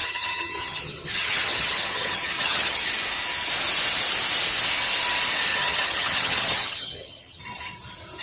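A freight train's tank cars rolling past close by, their steel wheels squealing on the rails in a loud continuous screech. It eases briefly about seven seconds in, then picks up again.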